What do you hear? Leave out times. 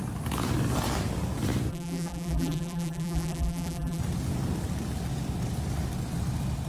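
A procession of motorcycles, mostly cruisers and touring bikes, riding slowly past in a line, their engines running steadily at low speed.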